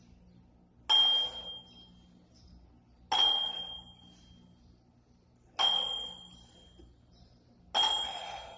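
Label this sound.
dumbbells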